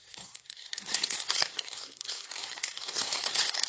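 Paper wrapping around a doner kebab crinkling and rustling as it is handled and peeled back. It is quieter for the first second and then keeps up a steady crackle.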